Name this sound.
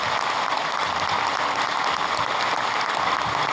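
audience applause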